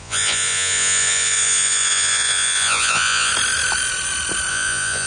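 MiNT InstantKon RF70 instant camera taking a shot and ejecting an Instax Wide print: a sharp click about half a second in, then a steady, high, screeching whine from the film-ejection mechanism.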